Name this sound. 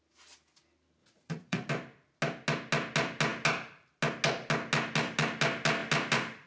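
hammer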